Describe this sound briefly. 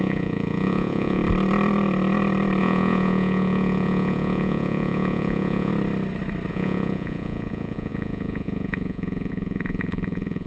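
Yamaha sport quad's single-cylinder four-stroke engine revving up and down through the gears at racing speed.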